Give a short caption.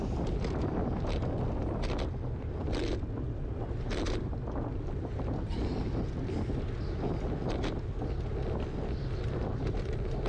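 Wind buffeting a GoPro's microphone as a steady low rumble, with scattered sharp clicks and knocks throughout.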